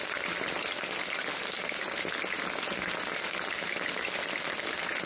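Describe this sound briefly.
Chicken thigh pieces coated in flour and cornstarch frying in hot coconut oil in a skillet: a steady sizzle with many scattered crackles and pops.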